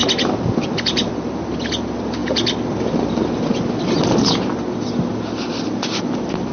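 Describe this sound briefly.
Pine siskins feeding on sunflower seeds on a person's lap and hand: light scratchy clicks of beaks and feet.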